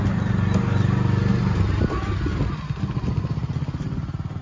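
Engine of a Kawasaki side-by-side utility vehicle running as it drives past and away, the sound gradually fading over the last couple of seconds.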